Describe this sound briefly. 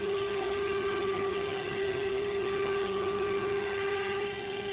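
Vacuum cleaner running steadily: a constant motor hum at one pitch over an even rush of air, with a few soft bumps.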